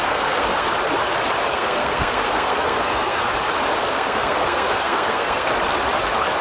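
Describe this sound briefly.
Shallow river water running over a bed of rounded cobbles: a steady, even babble.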